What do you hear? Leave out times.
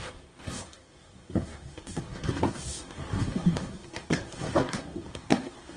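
Heavy thick rubber suit and rubber boots rustling and creaking as the wearer shifts and a hand rubs and pats the wet rubber, with irregular soft knocks and a few brief squeaks.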